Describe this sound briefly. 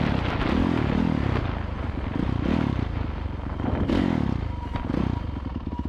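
Dirt bike engine being ridden, revving up and easing off again and again as the throttle is worked.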